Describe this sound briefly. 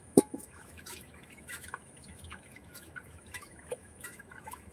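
Hands and bare feet working in shallow muddy water: small splashes, drips and squelches at irregular intervals, a few of them sharper.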